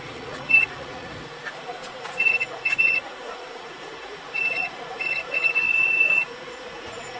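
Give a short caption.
A multimeter's continuity beeper gives irregular short, high beeps.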